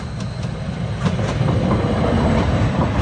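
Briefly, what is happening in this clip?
A Stadler FLIRT passenger train passing.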